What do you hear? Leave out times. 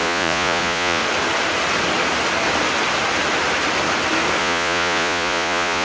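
Steady rain, an even wash of hiss that holds at the same level throughout.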